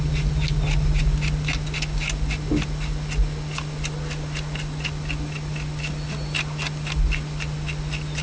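Knife scraping the scales off a fish: a quick run of light, scratchy ticks, about four a second.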